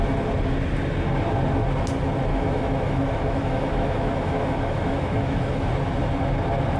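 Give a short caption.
Passenger train rolling slowly into a station, heard from inside the coach: steady wheel-on-rail rumble over the station tracks.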